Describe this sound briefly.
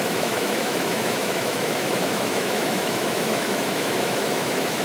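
Small mountain stream running over a low rocky cascade: a steady, unchanging sound of flowing water.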